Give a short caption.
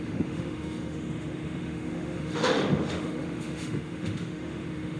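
Link-Belt 210 X2 excavator's diesel engine running steadily.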